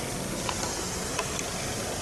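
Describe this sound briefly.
Steady high chirring of insects.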